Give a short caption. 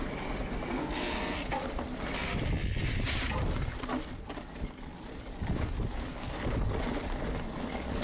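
Mountain bike ridden along a dirt singletrack: wind rumbling on the microphone, with the bike rattling and clattering irregularly over the bumps.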